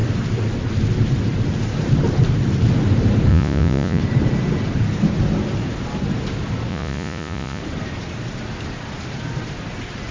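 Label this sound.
thunderstorm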